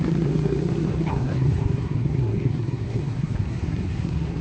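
Motorcycle engine idling close by, steady and even, with street traffic. A brief knock about one and a half seconds in.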